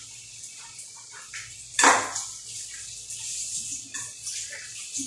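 Washing up at a kitchen sink: water running and splashing with small knocks, and one louder splash about two seconds in.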